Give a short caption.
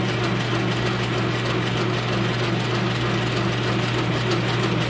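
Old metal lathe running steadily, turning down a steel hardy-hole adapter that is slightly too tight to fit: an even machine hum that does not change in pitch or level.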